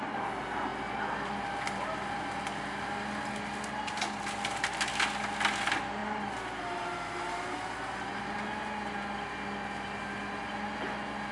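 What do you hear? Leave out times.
Builtrite 88-TM truck-mounted loader running, its hydraulics whining steadily and shifting pitch as the boom moves. The grapple crushes and snaps brush, with two spells of crackling, breaking branches.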